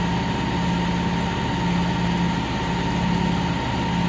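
Steady mechanical hum with a constant thin whine and a low tone that swells and fades about once a second.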